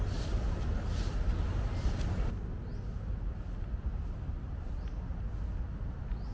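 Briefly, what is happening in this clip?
Steady low outdoor rumble.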